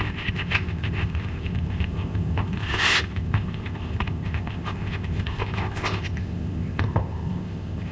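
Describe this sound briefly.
Soft rustling and scraping of a thin yufka pastry sheet being folded and rolled by hand around a potato filling on a wooden cutting board, over a steady low hum.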